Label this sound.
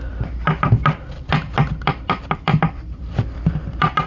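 finger tapping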